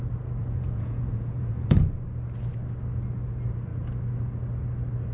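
A steady low hum, with one sharp knock about one and a half seconds in as a metal 4-link bar is set down on the wooden bench while bars are swapped on the scale. A few faint clicks follow.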